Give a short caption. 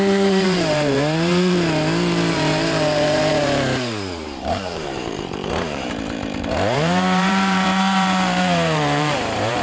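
Chainsaw engine running hard, cutting through wood. Its pitch dips and the level drops briefly several times as the throttle eases off and comes back up.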